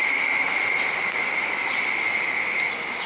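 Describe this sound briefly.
Seibu 2000 series electric train running away around a curve.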